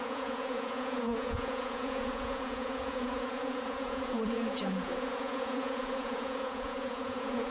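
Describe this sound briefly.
Honeybees massed at a hive, humming as a steady, layered drone.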